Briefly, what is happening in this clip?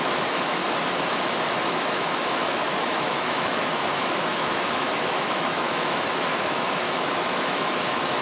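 Steady rushing roar of an underground commuter-rail platform.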